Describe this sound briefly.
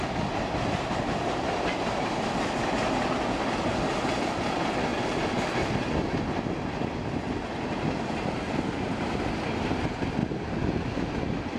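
Freight cars of a long mixed freight train, mostly tank cars, rolling past at speed: a steady rumble of steel wheels on rail with the clickety-clack of wheels over rail joints.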